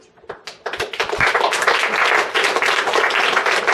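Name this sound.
applause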